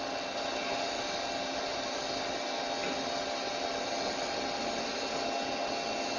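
Doosan CNC lathe running steadily with its spindle turning: an even machine hiss and hum with a few fixed tones and no cutting strikes.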